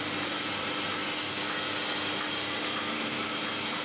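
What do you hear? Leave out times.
Horizontal H-beam welding line running: a steady, dense crackling noise over a constant hum.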